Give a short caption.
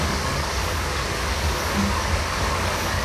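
Interior running noise of a Siemens-Duewag U2 light rail car under way.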